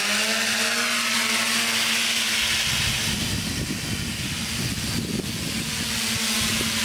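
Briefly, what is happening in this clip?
Electric motors and propellers of a homemade foam-board multirotor drone plane spinning up as it lifts off.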